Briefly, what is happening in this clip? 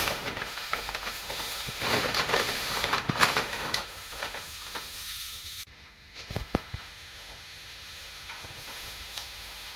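A large sheet of crumpled paper crinkling and rustling, and sliding across a wooden floor as it is pulled.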